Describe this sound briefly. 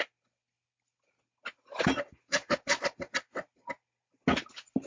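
Metal parts clicking and knocking while a coil spring on a rod is fitted into the painted housing of a chain mortiser.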